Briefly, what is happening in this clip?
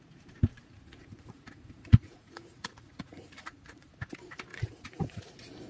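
Small clicks and taps from handling a cordless screwdriver's plastic parts.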